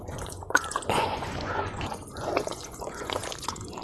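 Hands squelching through wet mud and muddy water in a metal basin, with small irregular splashes and drips.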